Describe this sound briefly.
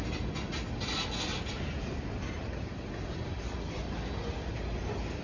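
Freight cars, a centerbeam flatcar and covered hoppers, rolling past close by: a steady rumble of steel wheels on the rails.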